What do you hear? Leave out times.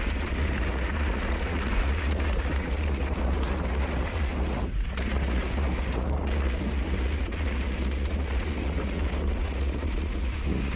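Steady wind buffeting on the action camera's microphone, mixed with the rumble of bike tyres rolling over a loose, rocky dirt trail.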